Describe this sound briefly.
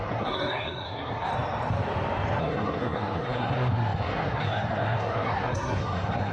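Basketball being dribbled and bouncing on a hardwood court, with sneakers squeaking on the floor and indistinct voices of players and onlookers, all echoing in a large gym.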